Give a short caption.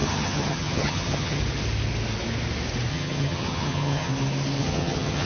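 Heavy rain pouring down, a steady hiss of downpour.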